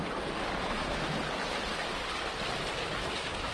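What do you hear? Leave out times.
Steady wash of small waves in shallow surf, with wind on the microphone.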